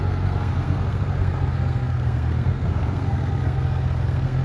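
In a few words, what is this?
tractor engine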